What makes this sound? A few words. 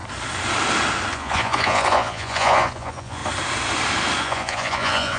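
blowing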